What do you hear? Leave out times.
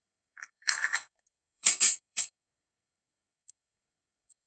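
A few short scraping, rustling noises with silence between them.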